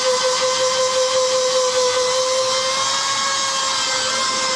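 Handheld electric rotary tool with a ball-shaped abrasive bit running at a steady high-pitched whine while buffing the rubber of a tyre inner tube, with a light hiss as the bit scuffs the rubber. Its pitch dips slightly about two seconds in. The buffing roughens the rubber around a blast hole so that rubber solution and a patch will stick.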